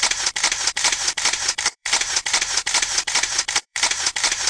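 Camera shutter firing in rapid bursts, about six clicks a second, each run lasting about two seconds and broken by short silences about two and four seconds in.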